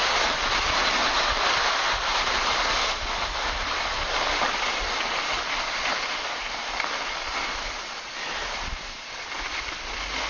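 Skis sliding over packed snow, a steady hiss with wind buffeting the microphone, easing off a little in the last few seconds.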